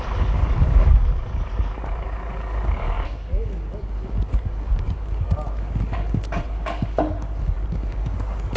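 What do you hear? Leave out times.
Outdoor ambience.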